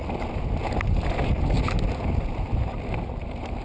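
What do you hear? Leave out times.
Mountain bike descending a loose gravel and dirt trail at speed: wind buffeting the action camera's microphone over the rumble of the tyres on the stones, with a few sharp knocks as the bike hits bumps.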